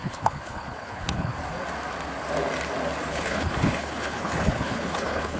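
Wind on the microphone over outdoor roadside noise, with a low steady hum setting in about two seconds in.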